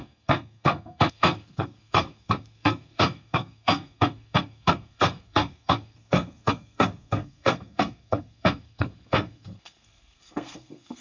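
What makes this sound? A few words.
grater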